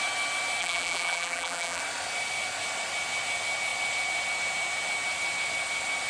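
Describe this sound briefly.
Hair dryer switched on and running steadily.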